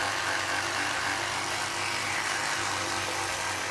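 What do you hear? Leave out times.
Electric toothbrush running with a steady buzzing hum while held to a cat's teeth.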